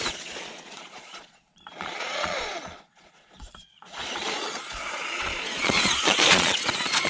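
Traxxas Stampede two-wheel-drive RC truck's electric motor and gears whining, rising and falling in pitch as the throttle is worked, with the tyres churning through snow. It cuts out briefly twice and is loudest near the end.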